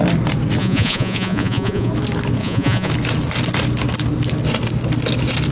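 Crinkling and rustling from the camera rubbing against blouse fabric, a dense run of small clicks and crackles.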